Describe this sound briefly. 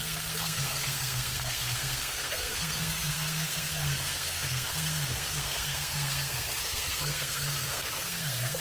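Running water from a small garden stream, a steady trickling rush, with a low hum that breaks on and off underneath.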